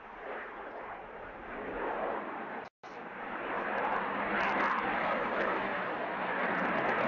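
Avro Vulcan's four Rolls-Royce Olympus turbojets heard from the ground in a flypast: a loud rushing jet noise that builds in strength, with a momentary dropout about a third of the way in.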